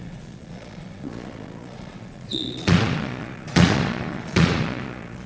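Squash ball knocked about by the player readying to serve: three sharp smacks just under a second apart, each ringing off the walls of the enclosed squash court, just after a brief squeak of a shoe on the wooden floor.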